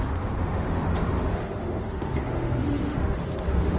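A dog walking on a leash over asphalt, its claws and collar tags giving faint scattered clicks, over a low steady outdoor hum.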